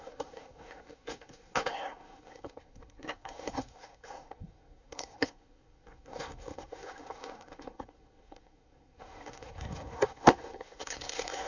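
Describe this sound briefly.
Hands handling paper and plastic packaging.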